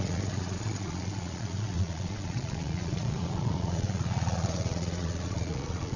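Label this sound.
vehicle engine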